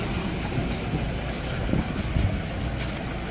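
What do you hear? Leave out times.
A Toyota Innova Crysta running at low speed as it drives slowly past, with a steady low rumble, and people talking around it.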